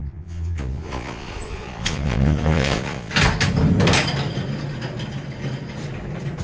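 Dover traction elevator's doors sliding open at the lobby: the car's low hum stops about half a second in, then a loud rumbling slide of the car and hoistway doors, strongest around two and a half to three and a half seconds in.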